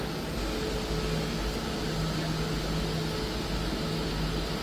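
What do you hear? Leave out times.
Vehicle in motion.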